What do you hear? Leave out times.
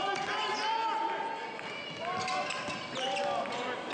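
Basketball game on a hardwood court: many short, high squeaks of sneakers on the floor, one after another, with the sharp thuds of the ball bouncing in between.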